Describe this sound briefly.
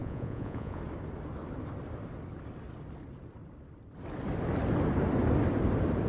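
Ocean surf washing steadily, fading slowly over most of the stretch.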